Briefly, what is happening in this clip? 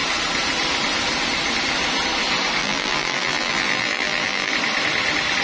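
Band saw mill cutting a teak log into boards, the blade and the mill's motor running steadily and loudly.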